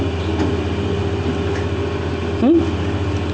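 Automatic roti-making machine running with a steady hum. A short rising vocal sound is heard about two and a half seconds in.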